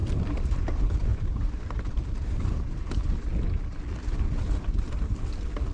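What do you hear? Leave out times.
Gusty wind buffeting the GoPro's covered microphone while a mountain bike rolls over a rough trail, with scattered sharp clicks and rattles from the bike and the trail.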